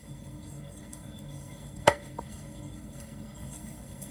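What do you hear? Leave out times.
Plastic cap pressed onto a bottle.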